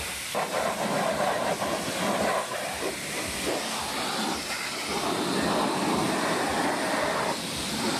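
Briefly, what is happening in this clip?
Pressure washer jet spraying water onto a car's bodywork, wheel and door jamb: a loud, steady hiss of spray with splashing.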